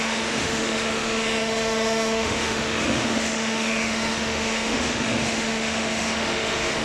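Hydraulic baling press and its belt feed conveyor running: the electric motor and hydraulic pump give a steady hum at a constant pitch over an even hiss.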